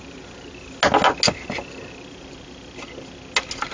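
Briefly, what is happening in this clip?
Scattered sharp clicks, knocks and rattles of an Xbox power supply's plastic case being unscrewed and prised apart by hand, with small parts handled. A few knocks stand out louder than the rest.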